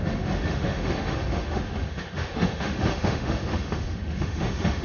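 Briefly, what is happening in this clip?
CN freight train's mixed tank cars, boxcars and hoppers rolling past, their steel wheels clicking steadily over the rail joints in a continuous rumble.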